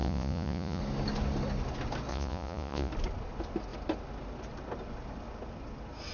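A motor vehicle's engine running, with a steady low hum that drops away about one and a half seconds in. A low rumble continues, with scattered light clicks and knocks.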